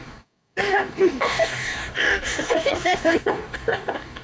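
The end of a shouted line, then people laughing in uneven bursts for a few seconds before stopping.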